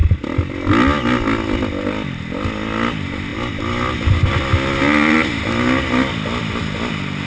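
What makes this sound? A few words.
dirt bike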